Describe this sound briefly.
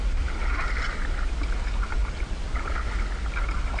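Canoe being paddled through still, duckweed-covered swamp water: soft, irregular paddle strokes and water sounds over a steady low rumble.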